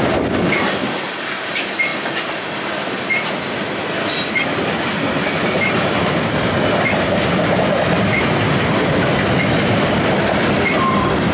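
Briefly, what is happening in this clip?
Covered hopper cars of a freight train rolling past: a steady rumble of steel wheels on the rails.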